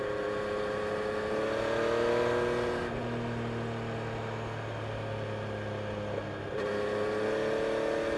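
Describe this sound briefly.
Yamaha Tracer 900's three-cylinder engine running under the rider, pulling through the gears. Its pitch rises as it accelerates and drops at each gear change, several times over, with steadier cruising stretches between.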